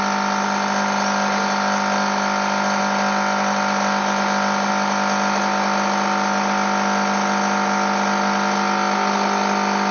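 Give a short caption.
Nescafé Dolce Gusto Jovia capsule coffee machine's pump running with a steady hum as it pushes hot water through the coffee pod.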